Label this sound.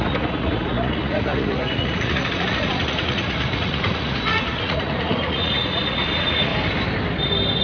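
street traffic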